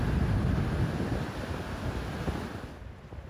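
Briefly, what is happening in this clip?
Loud, steady rushing of a large volume of white water pouring through a hydroelectric plant's concrete bypass channel, diverted there by a machinery failure at the plant.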